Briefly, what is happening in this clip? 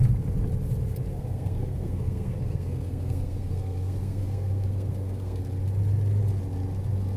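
Duster SUV driving slowly over loose beach sand, heard from inside the cabin: a steady low rumble of engine and tyres.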